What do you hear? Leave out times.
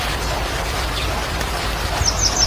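Steady rain hiss with birds calling over it.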